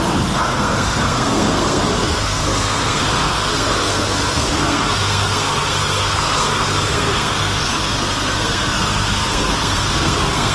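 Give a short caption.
High-pressure car-wash wand spraying water onto a pickup truck's body and wheel well: a loud, steady hiss of spray, with a low hum underneath.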